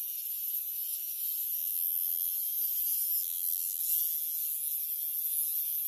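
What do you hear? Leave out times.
Dremel rotary tool spinning a small abrasive wheel against a brass clock ring, a steady high-pitched hiss and whine of metal sanding, with a few brief louder scrapes.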